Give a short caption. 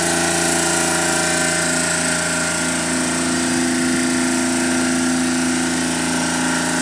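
Exmark Lazer Z zero-turn mower's 27 hp liquid-cooled three-cylinder diesel engine running steadily at an even speed.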